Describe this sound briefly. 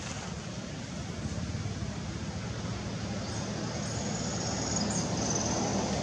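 Steady outdoor background noise of distant traffic with indistinct voices of people in the background.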